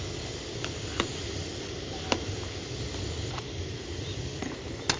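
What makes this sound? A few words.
boiling pot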